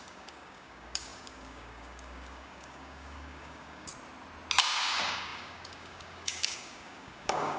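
Small metallic clicks and clinks as a hex key works the clamp screw of a steel Tibbe key jaw and the jaw and key are handled. Two louder clacks, each followed by a brief rustle, come about five seconds in and near the end.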